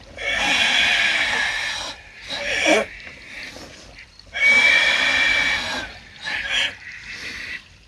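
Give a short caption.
A group of karateka doing the forceful ibuki breathing of the Tensho kata.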